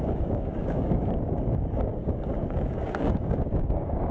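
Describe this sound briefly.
Nukeproof Mega mountain bike descending a loose gravel track: heavy wind buffeting on the microphone over the rumble of tyres on stones, with many small clicks and rattles from the bike.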